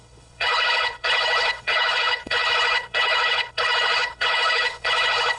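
Telephone ringing in a fast, unbroken run of short rings, about one and a half a second, starting about half a second in.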